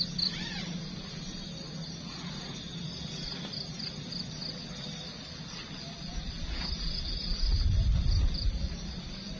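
Insects chirping in quick, repeated high-pitched pulses, with a low rumble swelling about six and a half to eight and a half seconds in.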